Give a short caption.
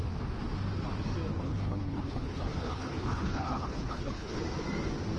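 Rushing, churning water of a river rapids raft ride with steady wind noise on the microphone, and indistinct voices of riders now and then.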